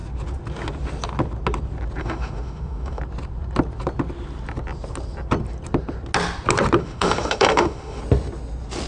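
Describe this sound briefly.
Plastic and metal clicks and scrapes as a screwdriver pries the clips and the Toyota Yaris headlight housing is worked loose and lifted out.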